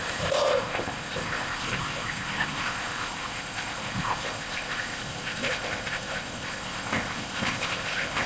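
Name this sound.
water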